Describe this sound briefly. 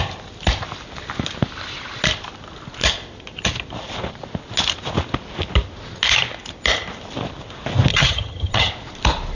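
Hatchet chopping into a small dead spruce trunk.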